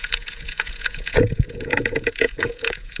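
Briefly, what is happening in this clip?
Underwater crackle of a coral reef at night, a dense fizz of tiny clicks.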